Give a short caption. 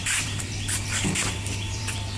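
A butcher knife's blade slicing through a sheet of paper: several rasping, hissing cuts over heavy handling rumble, a test of the freshly sharpened edge.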